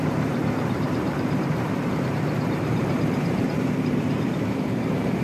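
Tractor-powered rice mill running steadily: the Sonalika DI-50's diesel engine and the belt-driven milling machinery make one continuous, even mechanical drone.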